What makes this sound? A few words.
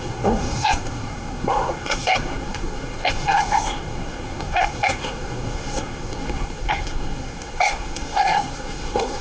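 cat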